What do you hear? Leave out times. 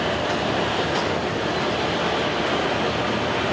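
WCAM 2P dual-current electric locomotive running light at slow speed, a steady, even running noise with no horn or distinct clanks.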